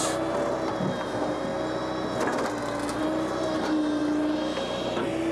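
Japa 395 firewood processor running off a tractor's PTO, a steady, slightly wavering machine drone. Split firewood knocks as it drops off the conveyor into a steel dump trailer, with a few sharp knocks about two seconds in.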